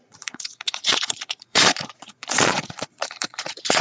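Foil wrapper of a Bowman Platinum baseball card pack crinkling as it is pulled open by hand: a run of irregular crackles, with two louder ones near the middle.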